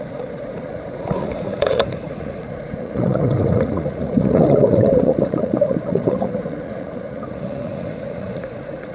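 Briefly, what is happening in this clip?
A scuba diver's exhaled bubbles from the regulator underwater.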